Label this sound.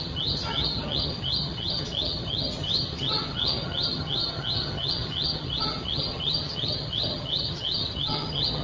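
songbird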